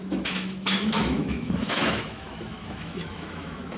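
A building's entrance door being opened and passed through, with a few sharp clacks of its hardware and latch. A steady low hum stops about a second in, and quieter outdoor background follows.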